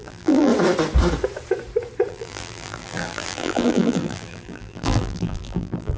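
A man laughing hard in short, high-pitched, breathless bursts, with a single sharp crackle about four and a half seconds in.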